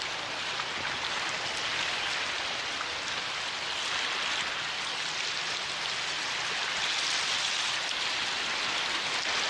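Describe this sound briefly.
Rushing, hissing water from the bow spray and wake of a high-speed catamaran ferry running at speed, growing gradually louder as the ferry comes closer.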